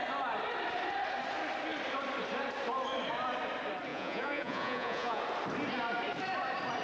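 Several voices talking and calling out over one another during a basketball game, with a basketball bouncing on the court a few times.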